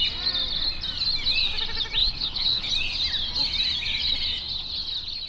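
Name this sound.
birds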